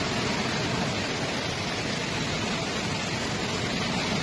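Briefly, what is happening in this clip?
Torrent of floodwater rushing down a street, a loud, steady wash of water noise.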